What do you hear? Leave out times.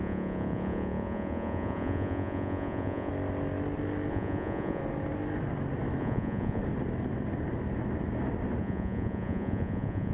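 Racing ride-on lawn mower's engine at full throttle.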